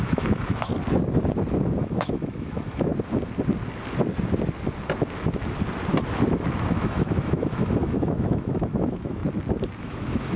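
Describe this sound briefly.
Wind buffeting the microphone over the rumble of a car driving on a snowy road.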